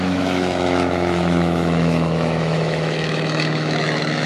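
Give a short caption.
Pitts Special S1-S biplane's engine and propeller running at high power through aerobatic manoeuvres, heard from the cockpit with wind rush over the microphone.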